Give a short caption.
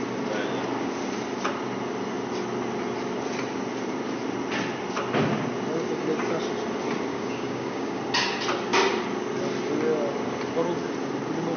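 Daub Slim vacuum dough divider running: a steady hum from its vacuum pump and drive.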